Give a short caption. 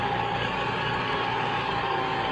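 Tractor diesel engine running steadily under load, pulling a disc harrow through a flooded rice paddy.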